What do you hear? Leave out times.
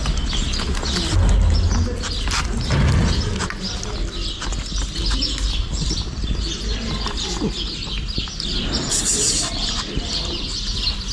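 An aerosol antiseptic wound spray hisses in two bursts on a cat's injured leg.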